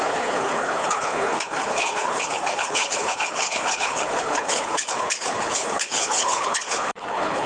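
Metal spatula and ladle scraping and clanking against a cast-iron wok as noodles are stir-fried over a gas burner, over a steady sizzle. The clatter comes in quick runs of strokes and cuts off abruptly near the end.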